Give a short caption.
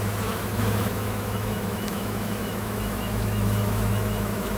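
Honeybee colony humming: a steady low drone of many bees together that swells and eases slightly.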